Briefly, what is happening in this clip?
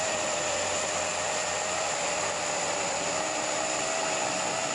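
EGO 14-inch battery-powered chainsaw running under load, cutting through a wooden beam.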